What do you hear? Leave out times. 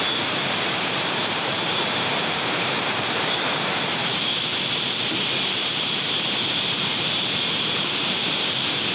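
Steady rain falling on and around a camping shelter, with high chirping from insects or birds repeating at even intervals over it.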